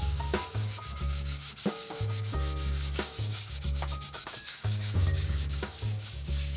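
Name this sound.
sanding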